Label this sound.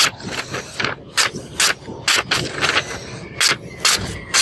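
knife cutting paper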